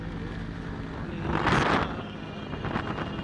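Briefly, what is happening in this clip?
Motorcycle engine running at road speed, with wind buffeting the microphone.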